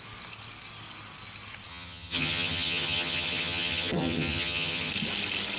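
Tomato slices frying in olive oil and butter in a pan. A faint sizzle becomes abruptly louder almost two and a half seconds in and then holds steady. A single sharp knock comes about a second and a half later.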